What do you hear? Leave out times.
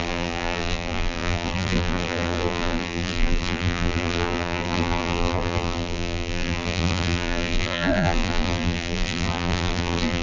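Mountain bike rolling downhill on a dirt trail: tyres over dirt, roots and rocks, with the bike rattling and knocking over the bumps, under steady wind rush on the microphone.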